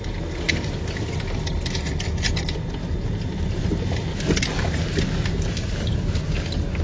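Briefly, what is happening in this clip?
Car driving on a rough unpaved gravel road, heard from inside the cabin: a steady low rumble of engine and tyres, with frequent small clicks and rattles over the stones.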